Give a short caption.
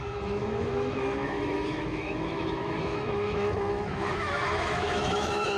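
Drift car's engine revving hard, its pitch climbing and dropping again and again as the car slides through a drift run.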